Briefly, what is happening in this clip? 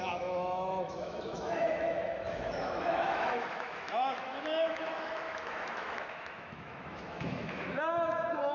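Basketball game in a gymnasium: the ball bouncing on the court amid shouting from players and spectators.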